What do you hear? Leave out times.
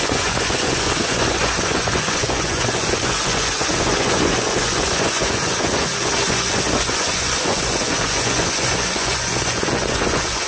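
MIG welding arc on aluminium alloy plate, burning without a break as the first bead of a vertical fillet weld is laid: a continuous crackling hiss.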